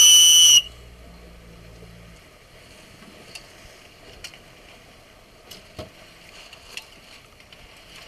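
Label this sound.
whistle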